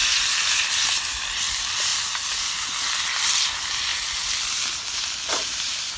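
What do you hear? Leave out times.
Roast beef sizzling in a steel frying pan over a campfire, turned with a spatula, with a few sharp clicks of metal on the pan. The sizzle eases in the later part.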